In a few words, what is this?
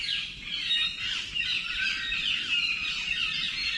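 birds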